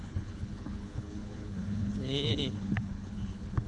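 Steady low background rumble, with a man saying one short word about halfway through.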